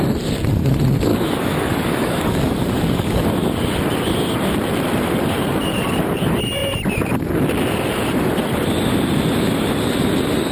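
Loud, steady rush of wind buffeting the camera's microphone as the tandem skydivers fall through the air.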